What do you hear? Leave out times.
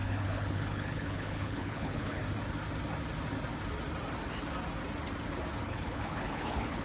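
Street traffic.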